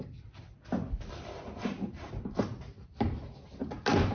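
Plastic push-in retaining clips being pried out of a plastic engine undercover with a trim removal tool: scattered small clicks and scrapes, with one sharp click about four seconds in.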